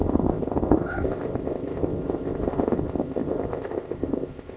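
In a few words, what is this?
wind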